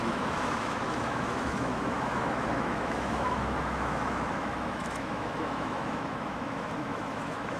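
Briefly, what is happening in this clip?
Steady road traffic noise, an even rushing hum of passing vehicles.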